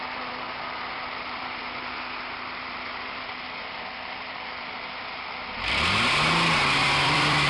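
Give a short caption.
Nissan Patrol Y60's 4.2-litre straight-six diesel idling.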